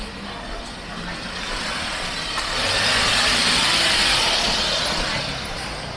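City street traffic, with a vehicle passing close: its tyre and engine noise swells from about two seconds in and fades again near the end.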